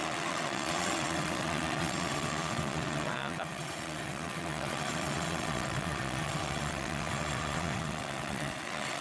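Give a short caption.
Maxxi Bimo 102 combine harvester running while harvesting rice: a loud, steady drone of engine and threshing machinery with several held tones.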